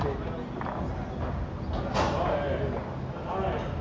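Foosball table in play: a sharp knock of the ball being struck about two seconds in, with lighter clacks of ball and rods around it, over a background of voices.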